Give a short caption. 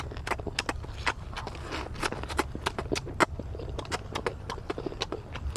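Close-up chewing of cooked grasshoppers.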